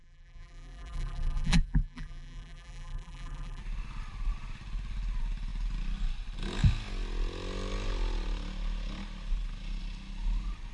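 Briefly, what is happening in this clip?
Dirt bike engine running and revving on a rough forest trail, heard from a camera mounted on the rider.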